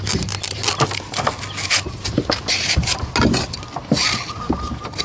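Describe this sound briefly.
A flat metal hand peeler scraping the skin off a green banana in a run of short, rasping strokes.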